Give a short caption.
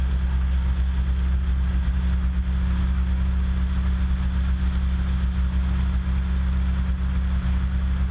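Hovercraft engine and fans running steadily while cruising over calm water: a constant low drone with an even hiss above it, with no change in speed.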